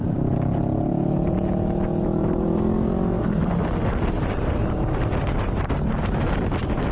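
Yamaha NMAX 155 scooter's single-cylinder engine accelerating, its pitch rising for about three and a half seconds. Then the engine tone fades into a steady rush of wind over the microphone as road speed climbs.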